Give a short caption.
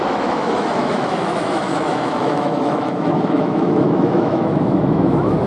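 Jet noise from a Dassault-Dornier Alpha Jet's twin Larzac turbofans as it flies a display manoeuvre overhead.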